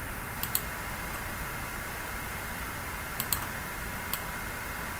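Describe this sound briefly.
Computer mouse clicks: about twenty short, sharp clicks at irregular intervals, some in quick pairs, over faint steady background hiss.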